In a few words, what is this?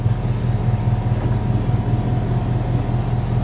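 metal tools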